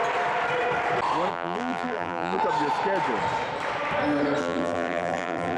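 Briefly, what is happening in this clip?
Game sounds in a gym: a basketball dribbling and bouncing on the hardwood, with voices echoing in the hall.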